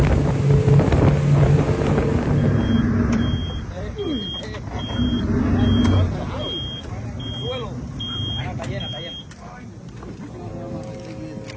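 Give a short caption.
Motorboat engine running steadily under way.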